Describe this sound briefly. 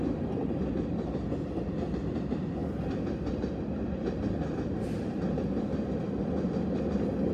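A train rolling past, a steady low rumble of its wheels on the rails with a few faint clicks.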